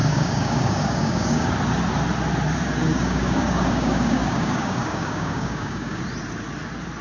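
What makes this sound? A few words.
traffic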